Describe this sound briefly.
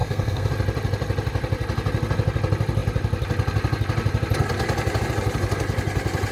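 Small petrol engine of a walk-behind cylinder lawn groomer running steadily as the machine is pushed over couch grass, its tine reel grooming the turf.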